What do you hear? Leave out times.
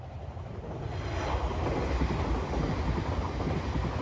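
Two coupled TransPennine Express Class 185 diesel multiple units passing through the station.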